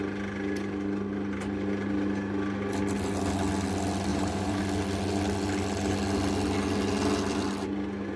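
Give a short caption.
Wood lathe running with a steady motor hum while a hand-held steel turning tool cuts the spinning oak blank, giving a continuous hissing scrape. The cutting hiss drops away briefly several times as the tool lifts off the wood, leaving the motor hum.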